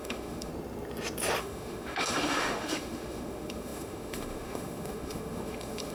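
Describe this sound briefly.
A person eating close to the microphone, chewing and crunching, broken by scattered sharp clicks and several short louder rushes of noise.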